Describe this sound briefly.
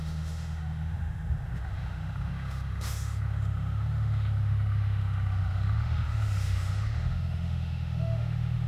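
Farm tractor's diesel engine running steadily under load as it pulls a mounted seed drill.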